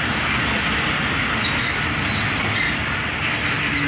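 Passenger train coaches rolling past on the near track, giving a steady rumble and hiss of wheels on rail with thin, high wheel squeals. A low steady hum comes in near the end.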